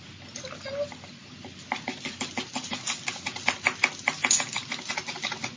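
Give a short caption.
Steel cleaver rapidly slicing a rolled bundle of green leaves on a wooden chopping board.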